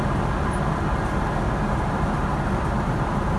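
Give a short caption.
Boeing 777-300ER cabin noise at cruise altitude: a steady, unchanging rumble and hiss, heaviest in the low end, with a faint thin hum running through it.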